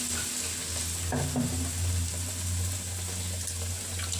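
Bread chops deep-frying in hot oil in a kadai, a steady sizzle. Two sharp knocks about one and a half seconds in, with a low hum underneath.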